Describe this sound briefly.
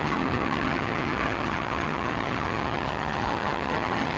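Steady city road-traffic noise with several vehicles swelling past.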